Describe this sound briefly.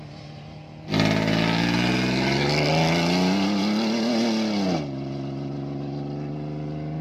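Off-road rally 4x4 engines revving hard as the vehicles accelerate along a dirt track, the pitch climbing and dropping with each gear change. The sound comes in several short passes that start and stop abruptly at edits.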